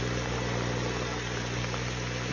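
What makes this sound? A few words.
rice transplanter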